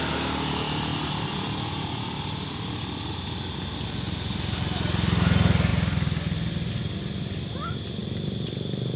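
Motor traffic on the road: motorcycles and other vehicles running, one passing close and loudest about five seconds in, over a steady high-pitched hum.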